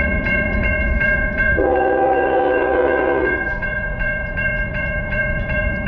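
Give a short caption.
Norfolk Southern freight locomotive's air horn sounding a string of long and short blasts for a grade crossing as the train approaches.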